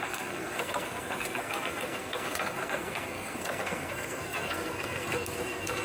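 Bouillon cube pressing and paper-wrapping machine line running: a steady mechanical hum with frequent sharp, irregular clicks and clatter from its moving parts.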